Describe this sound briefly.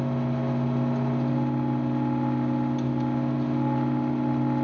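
BMW Z4 GT3 race car's V8 idling steadily.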